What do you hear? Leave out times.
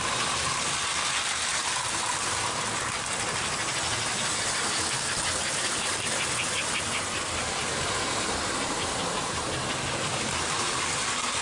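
American Flyer S-scale model train running on the layout's track: a steady mechanical running noise with hiss, swelling louder and fading back several times.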